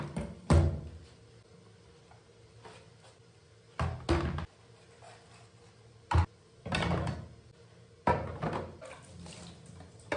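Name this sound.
dish washing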